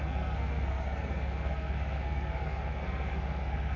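Steady low drone of a ship's engine and machinery, heard on board. It steps up a little in level just after the start, then holds even.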